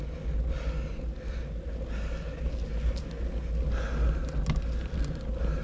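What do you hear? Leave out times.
Mountain bike being ridden on a trail, heard close up: a steady rumble of wind and tyres.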